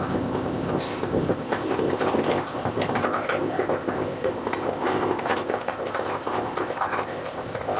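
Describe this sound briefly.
Buttered buns toasting on a flat-top griddle, sizzling, with repeated clicks and scrapes of a metal spatula and masher on the steel, over a steady low mechanical hum.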